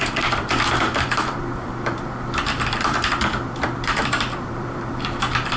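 Typing on a computer keyboard in bursts of quick keystrokes, broken by two short pauses of about a second.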